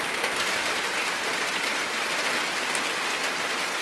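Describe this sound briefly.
Heavy rain falling steadily on a roof: an even hiss with individual drops ticking through it.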